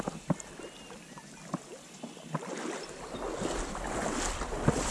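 Marsh water sloshing and splashing around a hunter's waders as he wades through shallow water, with scattered small splashes at first and a denser wash with a low rumble building in the second half.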